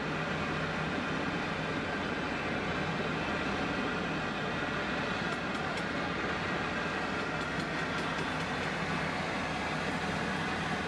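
A steady, loud mechanical roar that holds even throughout, with no breaks.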